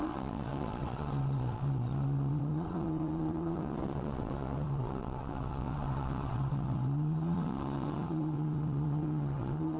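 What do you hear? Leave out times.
LS-swapped 1952 Ford F1 pickup's V8 engine driven hard through an autocross course: the engine note repeatedly revs up and falls back as the throttle is worked between the cones, over steady tire and wind noise.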